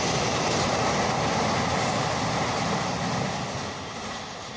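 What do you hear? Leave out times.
Freight train, likely the empty cement train, running across a steel railway bridge.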